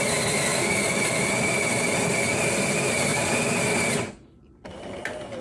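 Jura Z6 automatic coffee machine's built-in grinder running steadily with a high whine for about four seconds as it grinds the beans for a shot, then stopping abruptly. A quieter whirring with one sharp click follows.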